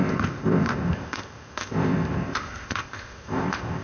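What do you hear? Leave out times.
Slime being squeezed and worked by hand in short repeated bursts, with sharp little clicks and pops.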